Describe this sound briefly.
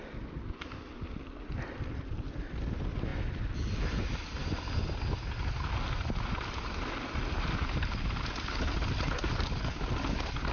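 Wind buffeting a GoPro Hero 8 Black's microphone on a mountain bike riding down a dirt trail, with the tyres running over loose dirt and rocks and the bike rattling over bumps.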